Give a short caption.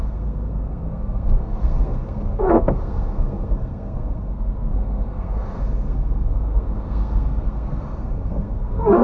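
Steady low engine and road rumble inside a moving car's cabin.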